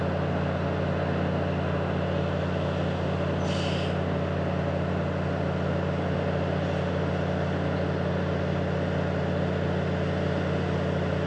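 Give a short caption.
Diesel multiple-unit train idling with a steady low hum.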